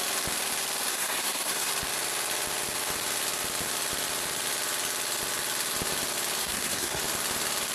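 Matco pneumatic impact wrench hammering continuously through a universal impact socket into a torque tester: a steady rattle of rapid blows that cuts off sharply near the end.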